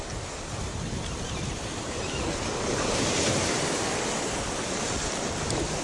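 Ocean surf surging and breaking against the rocks of a jetty, with wind buffeting the microphone. A wave swells louder about two and a half seconds in.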